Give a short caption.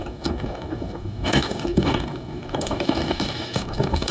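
Scattered light clicks and scrapes as a small plastic fire alarm mini module is handled and pried apart by hand.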